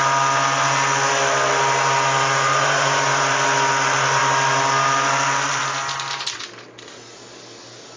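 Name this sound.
sander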